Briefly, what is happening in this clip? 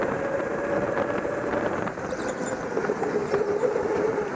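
Go-kart motor heard from on board the kart, its pitch rising and falling over and over as the kart speeds up on the straights and slows into the corners.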